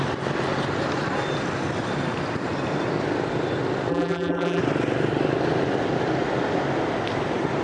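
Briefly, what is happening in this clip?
Street traffic noise from motor scooters and motorbikes running past, a steady, even hum with no single event standing out.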